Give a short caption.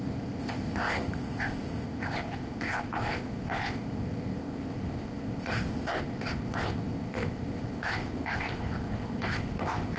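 A spoon scraping and stirring in a frying pan, working beaten egg into cooked tomato.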